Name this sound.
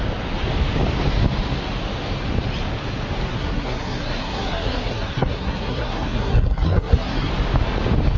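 wind noise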